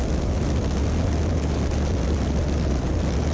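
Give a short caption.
Steady wind rush on the camera microphone over the running of a 2018 Honda Africa Twin DCT motorcycle riding at speed, a constant deep rumble with no gear changes or breaks.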